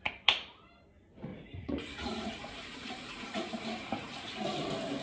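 A couple of sharp knocks, then a bathroom sink tap comes on about two seconds in and water runs steadily into the basin for hand-washing.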